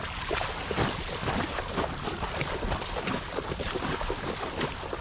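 Bare feet splashing and sloshing through shallow pond water while wading quickly: a rapid, uneven run of splashes.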